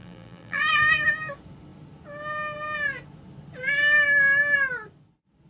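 Domestic cat meowing three times, long drawn-out calls of about a second each; the last is the longest and loudest.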